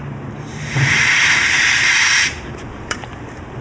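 A blast of compressed air from a duster, a loud hiss lasting about two seconds, blowing loosened cotton fragments and solvent off a freshly cleaned circuit board. A single sharp click follows about three seconds in.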